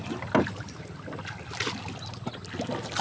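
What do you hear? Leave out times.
A small wooden-and-fibreglass boat being pushed along with a long bamboo pole, the pole swishing and splashing as it dips into the water.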